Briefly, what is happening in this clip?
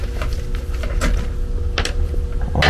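Steady electrical hum from the energized heat pump air handler, under irregular clicks, knocks and clatter of gloved hands handling meter leads and wiring.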